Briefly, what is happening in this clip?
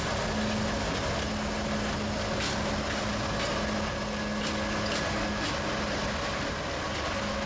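CSX diesel locomotives passing close by, engines running with a steady low drone over the rumble of wheels on the rails and scattered sharp ticks from the track.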